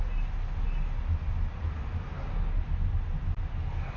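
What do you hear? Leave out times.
Car driving on a wet city road: a steady low rumble with tyre hiss from the wet surface.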